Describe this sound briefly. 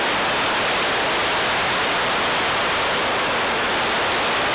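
Loud, steady rush of wind and propeller wash over the microphone of a small onboard camera on the wing of a ParkZone P-51 Mustang RC plane in flight.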